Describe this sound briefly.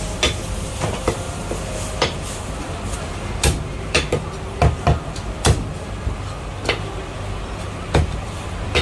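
Chinese cleaver chopping through a cooked whole chicken, bones included, on a thick round wooden chopping block: irregular sharp chops, about a dozen, over a steady low hum.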